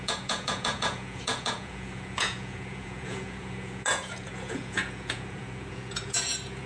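Ladle knocking against the rim of a steel pot in a quick run of sharp clinks, then a steel lid clanking onto the pot about three and a half seconds in, with a few more clinks near the end.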